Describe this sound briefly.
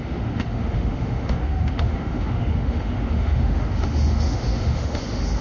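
Steady low outdoor rumble.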